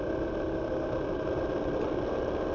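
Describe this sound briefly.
Motorcycle engine running while riding, its note rising and falling with the throttle through the bends, over a rush of road and wind noise.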